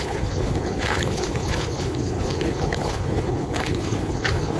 Sound effects > Human sounds and actions
Walking outside 01
I took a walk in an empty park along a thin trail.
crunch, feet, foley, foot, footstep, foot-steps, footsteps, gravel, outside, step, steps, walk, walking